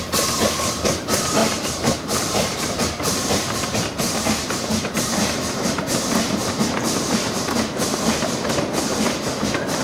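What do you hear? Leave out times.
Narrow-gauge log wagons rolling past on light track, wheels clicking over the rail joints.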